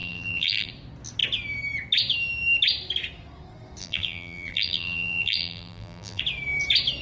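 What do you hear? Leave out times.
Caged sâu đầu đỏ songbirds singing against each other in contest.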